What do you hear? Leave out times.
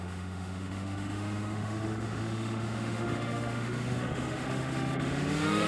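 Gyroplane engine and propeller running.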